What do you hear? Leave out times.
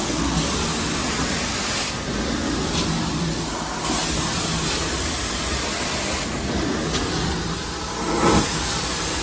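Carpet extraction wand spraying and sucking water back out of the carpet under strong vacuum.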